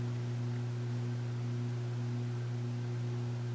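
A steady low electrical hum, one unchanging drone with fainter higher tones above it, and nothing else; a woman's voice starts right at the end.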